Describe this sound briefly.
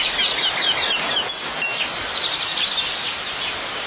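Wind chimes tinkling continuously.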